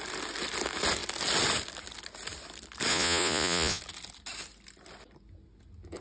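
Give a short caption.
Tissue paper wrapping crinkling and rustling as a new leather crossbody bag is unwrapped and handled, with a few sharp clicks.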